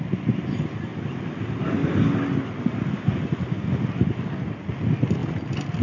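Wind buffeting the microphone of a camera carried on a moving ride, a gusty low rumble with no clear engine note.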